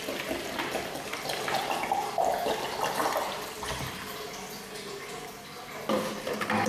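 Water poured into a glass blender jar of chopped banana peels, splashing unevenly. A few loud knocks and clatter come near the end.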